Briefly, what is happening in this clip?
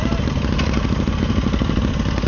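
Motorcycle engine idling steadily close to the microphone.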